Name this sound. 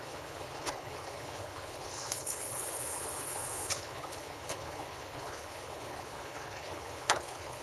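fishing tackle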